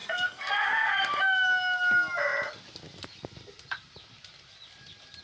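A rooster crowing once: a single cock-a-doodle-doo about two and a half seconds long, with a long held note before a short final drop.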